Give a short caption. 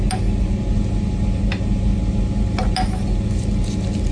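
Steady low hum of a lab room's ventilation.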